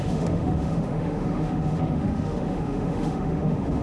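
Inside a moving passenger train: a steady low rumble of the wheels running on the track, with scattered light clicks and knocks and a faint steady whine.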